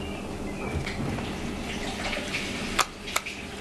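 Fingers working the plastic pull tab of a MacBook Air's battery connector: soft scratching and rubbing handling noise, then a few sharp clicks about three seconds in as the connector is pulled free of its socket to disconnect the battery.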